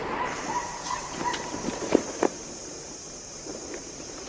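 A quiet lull with faint hiss and a few light clicks, and two sharper knocks about a third of a second apart, about two seconds in.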